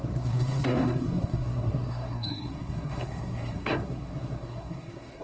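Boat engine droning steadily, with two short hissing rushes about half a second in and again three seconds later.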